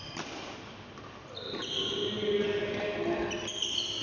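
Badminton rally: a racket hits the shuttlecock once, a sharp crack about half a second in, then court shoes squeak in short held chirps on the court mat as the players move.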